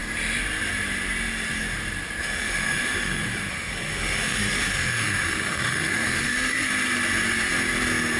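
ATV engines revving up and down again and again, the pitch sweeping up and falling back repeatedly, louder toward the end.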